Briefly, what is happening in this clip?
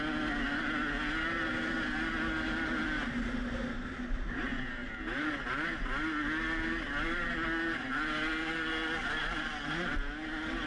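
Two-stroke dirt bike engine revving hard as it is ridden, its pitch climbing and dropping again and again through gear changes and throttle blips. A steady low wind rush sits on the onboard camera's microphone.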